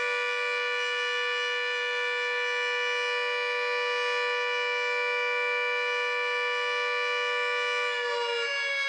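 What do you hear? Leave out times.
Pole-mounted hospital alert siren sounding its test, very loud from directly underneath.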